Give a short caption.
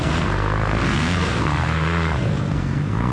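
Several dirt bike engines revving on a woods trail, their pitch rising and falling as riders accelerate and back off, over a constant drone of more bikes farther off.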